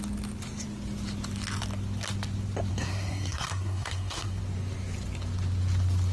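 Gloved hand handling dressing materials at a chest catheter site: a few short, scratchy crackles and rustles spaced irregularly, over a low steady hum.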